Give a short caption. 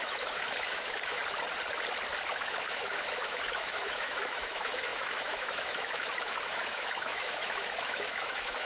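Running water of a mountain stream.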